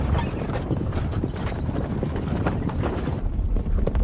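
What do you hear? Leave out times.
Many horses' hooves clopping over hard ground, with the creaking and rattling of wooden-wheeled carts.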